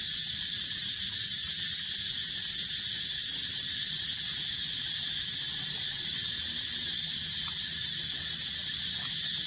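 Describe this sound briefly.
Steady high-pitched chorus of insects, a continuous shrill drone with a fine rapid pulse.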